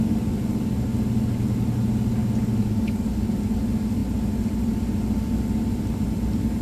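Steady low hum of an idling engine, heard from inside a stopped car's cabin.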